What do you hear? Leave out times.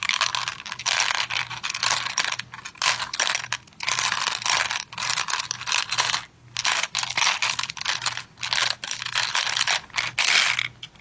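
Plastic toy shark and M&M candies being handled on a carpet: an irregular run of short scratchy rustles and clicking clatters as the hard candies knock against each other and the plastic, with a few sharper clicks.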